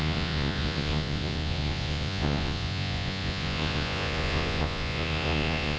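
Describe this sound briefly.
Suzuki GSX-S750's four-cylinder engine running under way, its revs rising and falling repeatedly through the bends, over wind and road noise.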